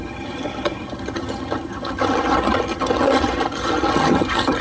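Plastic packaging crinkling and rustling as it is handled, mostly in the second half, with a couple of sharper crackles.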